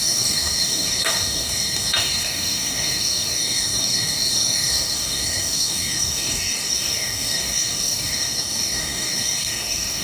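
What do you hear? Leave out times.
Night insects such as crickets.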